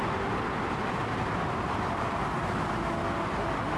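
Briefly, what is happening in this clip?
Jet airliner engines running with a loud, steady roar, as a large twin-jet passes low over the runway.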